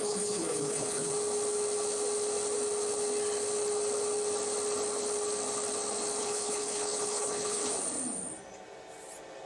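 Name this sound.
milling machine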